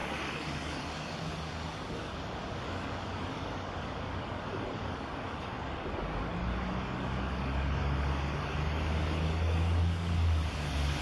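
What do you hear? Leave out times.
Steady highway traffic noise.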